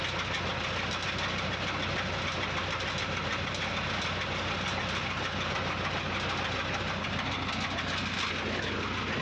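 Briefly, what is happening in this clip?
Borewell drilling rig running steadily: its JCB engine drives the drill pipe turning in the borehole, a constant engine hum with a low drone.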